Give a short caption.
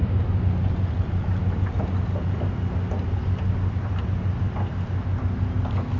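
Striped bass splashing at the surface beside a boat while held in fish grips.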